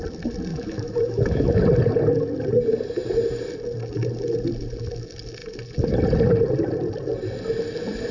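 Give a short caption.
Scuba diver's regulator breathing heard underwater.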